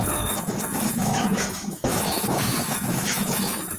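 Strikes landing on a hanging heavy bag: a hard hit at the start and several more through the combination, with rustle and rattle between the blows.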